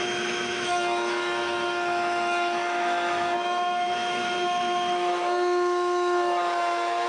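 Table-mounted router running with a steady high whine as its spinning bit cuts a groove into the side of a wooden drawer for a drawer slide.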